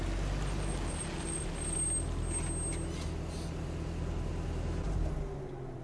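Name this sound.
car engine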